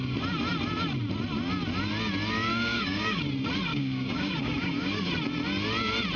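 Can-Am ATV engine running under load through deep snow, its revs rising and falling continually as the throttle is worked.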